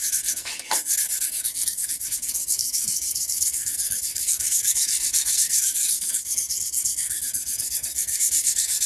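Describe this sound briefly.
A Kai Shun chef's knife blade scraping back and forth on a water-soaked Kai combination whetstone: a continuous gritty, hissing rub.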